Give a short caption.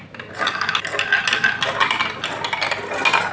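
A plastic ball rolling through a plastic marble run.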